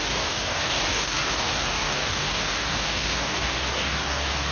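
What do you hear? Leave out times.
Small fountain jet bubbling up and splashing into a pond.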